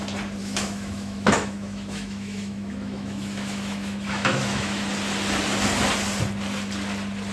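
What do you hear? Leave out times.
Cardboard carton and packaging being handled as a washing machine is unboxed.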